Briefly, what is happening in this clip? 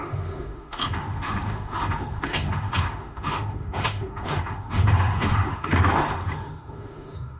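Tubing cutter being turned around a copper pipe.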